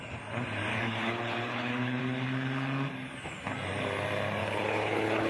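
Diesel engine of a loaded semi-truck pulling hard in a drag race, a steady drone that drops out briefly about three seconds in, comes back a little lower in pitch and climbs again toward the end.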